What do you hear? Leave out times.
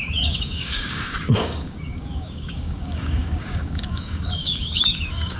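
Small birds chirping in quick repeated calls, in two spells, over a quiet outdoor background, with a few short knocks and rustles of handling.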